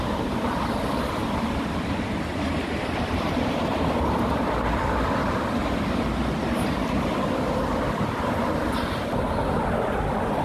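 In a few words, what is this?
traffic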